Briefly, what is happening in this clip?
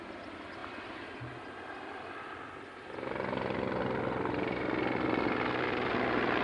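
Mi-24P attack helicopter flying past.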